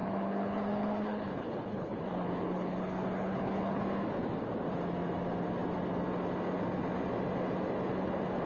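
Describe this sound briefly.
Motorcycle engine under way.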